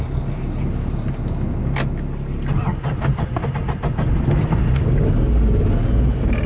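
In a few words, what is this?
car engine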